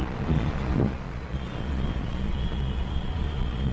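Steady road and engine noise of a moving car, heard from inside the back-seat cabin.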